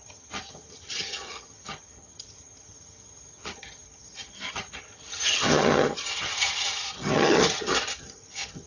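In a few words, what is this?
LEGO bricks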